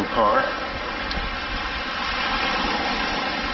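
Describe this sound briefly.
Wind on the microphone and shallow surf washing around a wader's legs.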